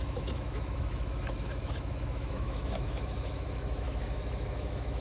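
An engine idling: a steady, low, evenly pulsing rumble. Faint clicks and scrapes of a plastic-framed cabin pollen filter being pushed into its housing come and go over it.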